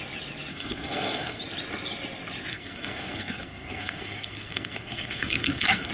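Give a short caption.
Wild turkey yelps.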